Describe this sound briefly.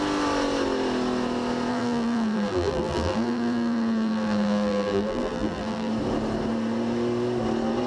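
A 1973 BMW CSL race car's straight-six engine running hard at racing speed. Its pitch climbs and drops again and again through gear changes.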